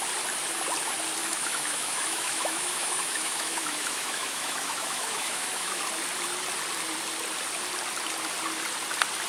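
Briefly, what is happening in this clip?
Running stream water trickling steadily.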